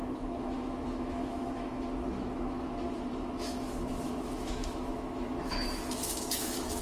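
A steady mechanical hum with several even tones, with a few light clicks and clinks near the end.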